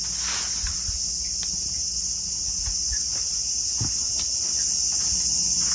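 Steady, high-pitched chorus of insects, growing slowly louder, with a few faint short taps.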